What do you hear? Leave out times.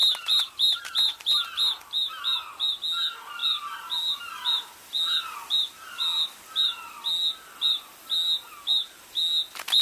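Birds chirping in short falling calls.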